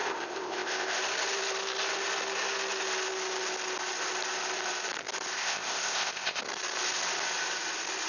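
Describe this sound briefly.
Outboard motor running steadily at high speed as a boat travels across open sea, mixed with the rush of wind and churning wake water.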